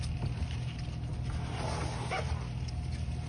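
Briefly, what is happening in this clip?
A steady low hum of background room noise.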